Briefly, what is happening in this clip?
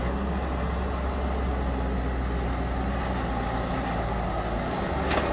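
Heavy diesel engine of earth-moving machinery running steadily.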